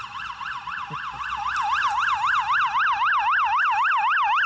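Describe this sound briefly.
Police motorcycle sirens on a fast yelp, warbling rapidly up and down.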